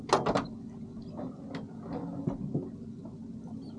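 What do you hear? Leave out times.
Irregular knocks and clatters on a boat deck as a landing net holding a mackerel is handled.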